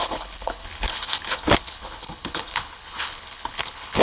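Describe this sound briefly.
Paper record sleeves rustling and sliding as a vinyl LP is put back into its inner sleeve and the printed paper lyric sleeve is handled.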